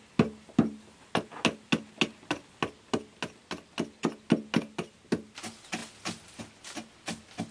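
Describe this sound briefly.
Hand tool chipping at a carved earthen wall.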